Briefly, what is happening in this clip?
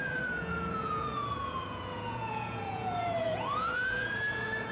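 Fire engine siren approaching and growing louder over traffic noise.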